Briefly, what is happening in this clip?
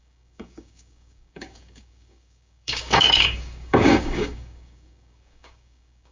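Kitchen handling noise at a glass blender jar: a few faint knocks.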